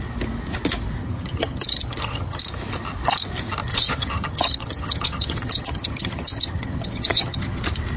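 Ratchet wrench with a 13 mm socket clicking on an alternator mounting bolt: a few scattered metallic clicks, then a quicker run of sharp clicks in the second half as the ratchet is worked back and forth.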